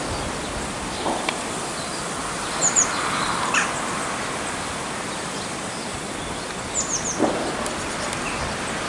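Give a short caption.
Small birds chirping in short, high, falling calls, a few at a time several times over, above a steady outdoor hiss.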